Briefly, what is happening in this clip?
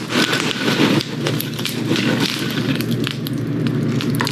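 Fried pork rinds shaken out of a paper bag onto a ceramic plate: paper rustling, with a dense run of crisp crackles and light clicks as the rinds tumble and settle on the plate.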